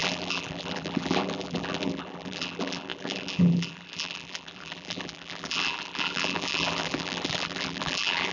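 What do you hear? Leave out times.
Sheep moving through a steel-panelled yard: a scatter of hoof clatter and knocks, with metal clinks and rattles from the panels and gates.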